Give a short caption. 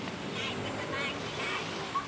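Busy city road traffic: engines and tyres of passing jeepneys, tricycles and other vehicles, with faint voices in the background.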